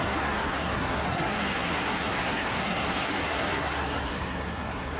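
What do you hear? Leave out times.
Steady outdoor background noise: an even hiss with a low hum underneath.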